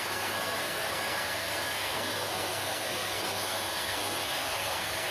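Handheld hair dryer running steadily, blowing a constant rush of air over damp hair, with a low motor hum underneath.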